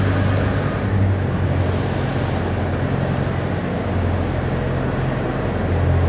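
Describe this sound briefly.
Narrowboat engine running steadily at cruising speed.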